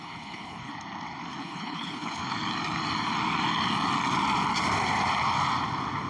Sound effects > Vehicles
car passing 16
car, vehicle